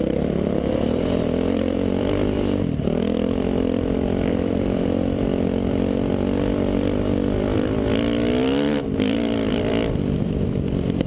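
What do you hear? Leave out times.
Dirt bike engine under load as the bike is ridden across open ground, its note rising and falling with throttle and gear changes.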